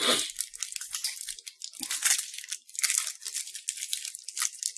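Thin plastic wrapper of an individually wrapped wafer stick being torn open and crinkled by hand: a run of crackling rustles with a couple of louder rips.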